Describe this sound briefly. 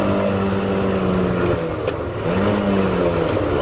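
Ferrari V8 race car engine heard from inside the cockpit, holding high revs flat out on a straight.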